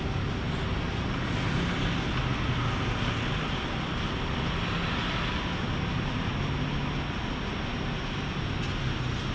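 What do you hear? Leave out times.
Steady urban road traffic: a constant low rumble of cars and motorbikes.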